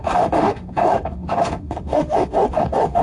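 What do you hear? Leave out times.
Hands rubbing and squeezing filled rubber balloons: a quick run of short rubbing strokes.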